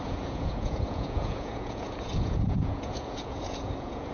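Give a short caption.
Garden hoe scraping and chopping through heavy clay soil as earth is drawn up around potato plants, with scattered light scrapes and a few dull thuds.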